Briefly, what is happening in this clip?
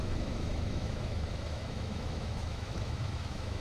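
Motorcycle engine running steadily at low road speed, heard from the rider's seat, with a constant low rumble and no pauses.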